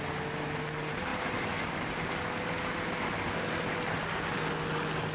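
Torrential rain falling on a sailboat, heard from inside the cabin as a steady hiss, with a low steady hum beneath it.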